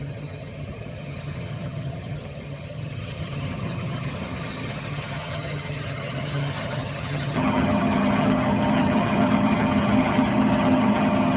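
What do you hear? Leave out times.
Engines of a John Deere forage harvester and the tractors beside it running steadily under load while chopping corn silage.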